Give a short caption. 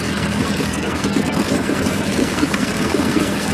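Water rushing and trickling along the hull of a fishing kayak under way on its motor, with the motor's steady low hum underneath.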